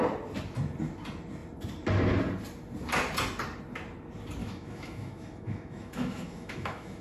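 Kitchen cupboard doors and dishes being handled: scattered knocks and clicks, one loud bang a little over one and a half seconds in, a clatter about a second later, then a few lighter knocks.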